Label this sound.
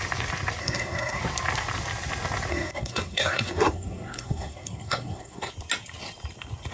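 cooking pot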